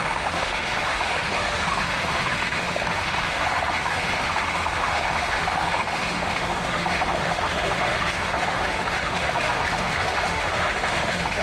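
Pressure washer lance spraying a jet of water onto wet block paving, a steady hiss and splash as mud is rinsed off, with the pressure washer's engine running steadily underneath.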